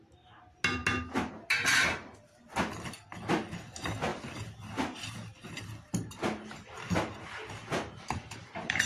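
Kitchen clatter of metal pots and utensils: a quick, uneven run of knocks and clinks that starts about half a second in, after a few scattered clicks.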